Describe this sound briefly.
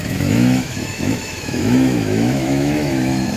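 Smittybilt X2O electric winch running under load with a steady whine while it pulls a Toyota Tacoma backward out of deep mud, mixed with engine noise.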